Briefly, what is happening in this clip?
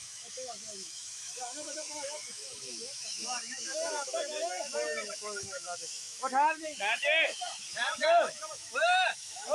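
Gas cutting torch hissing steadily as it cuts through steel.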